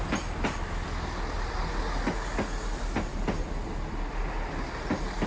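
Great Western Railway Class 166 diesel multiple unit running slowly into the platform, its wheels clicking over rail joints in pairs over a steady low rumble.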